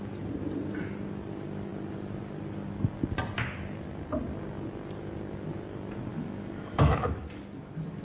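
Pool shot on a nine-ball table: the cue tip strikes the cue ball about three seconds in, followed by sharp clacks of balls hitting each other, and a heavier thud near the end, over a steady low hum.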